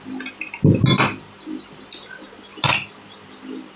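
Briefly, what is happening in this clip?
Spoon and dishes clinking and knocking on a dining table as bowls and plates are handled: about five separate clinks.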